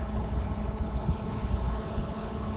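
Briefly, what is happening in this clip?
DJI Mavic Pro quadcopter's propellers giving a steady hum of several stacked tones as it flies its circle.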